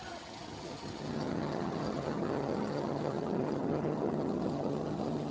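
Steady rain falling on wet pavement, with a long roll of thunder that swells in about a second in and rumbles on under the rain, loudest around the middle.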